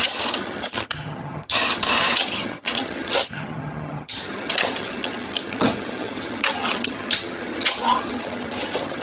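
Fingerboard being ridden on a desk and a small metal rail: two stretches of hissing rolling or grinding near the start and about one and a half seconds in, then a string of sharp clacks as the deck and wheels pop and land.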